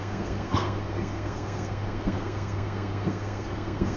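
Pen strokes scratching on a writing surface while a diagram is drawn: several short separate strokes over a low steady hum.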